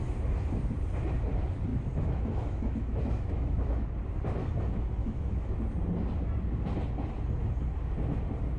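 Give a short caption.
Tokyu Oimachi Line commuter train running at speed, heard from inside the car: a steady rumble of wheels on rail with irregular clacks over rail joints.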